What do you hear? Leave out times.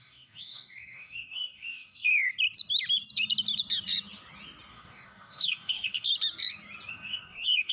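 Oriental magpie-robin (kacer) singing in full voice.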